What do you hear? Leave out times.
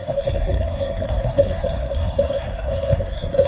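Bells on a flock of sheep jangling continuously in a dense, shimmering ring.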